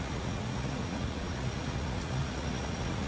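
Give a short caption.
Steady flight-deck noise of an Airbus A319-112 descending on approach: an even rushing noise over a low hum, with a thin steady high-pitched tone.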